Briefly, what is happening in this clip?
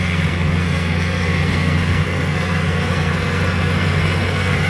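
Case IH MX255 tractor's diesel engine running steadily while pulling a Great Plains 2N-2410 planting drill.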